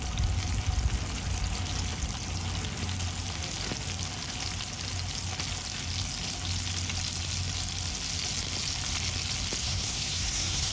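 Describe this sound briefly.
Kingfish fillets frying skin-side down in olive oil in a stainless steel pan.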